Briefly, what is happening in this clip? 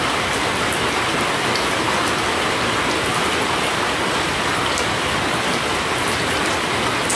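Steady rain falling and landing on surfaces, with now and then a single sharper drop tick standing out.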